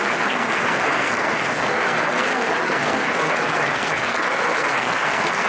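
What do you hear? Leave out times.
Theatre audience applauding steadily, a dense even clapping, with a few brief calls rising above it.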